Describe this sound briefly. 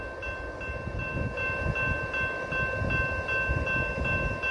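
Flatcars of a freight train rolling past, wheels clacking over the rail joints, the rumble fading as the rear of the train pulls away.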